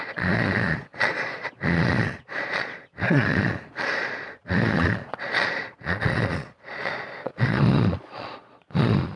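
A man panting heavily and close to the microphone, out of breath, about one and a half breaths a second.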